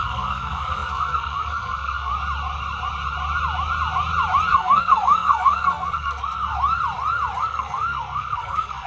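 Ambulance siren on yelp, a fast rising-and-falling wail repeating a few times a second, loudest about halfway through as the ambulance pulls away, with a low vehicle engine rumble underneath.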